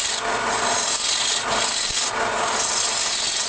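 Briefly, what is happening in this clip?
A long-handled turning chisel cutting a spinning wooden blank on a wood lathe: a steady, rough scraping and rasping of the tool shearing off shavings as it is worked along the piece.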